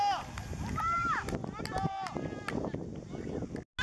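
Young boys' high-pitched shouts and calls on a football pitch as a goal is celebrated: a few short yells over outdoor noise with scattered knocks. The sound cuts out abruptly for a moment near the end.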